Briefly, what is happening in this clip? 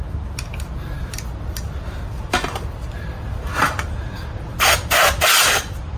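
Short hissing blasts of compressed air from an air blow gun pressed into a racing brake caliper's fluid port to force out stuck pistons, with air leaking out around the nozzle tip. Two single blasts.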